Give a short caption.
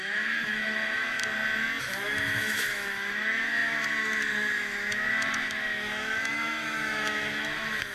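Turbocharged Yamaha SRViper MTX snowmobile's three-cylinder four-stroke engine revving up and down repeatedly while pushing through deep powder.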